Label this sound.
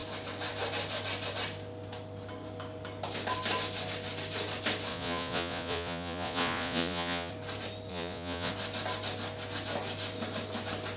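brush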